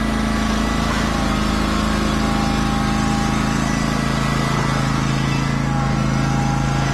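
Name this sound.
lawn mower engine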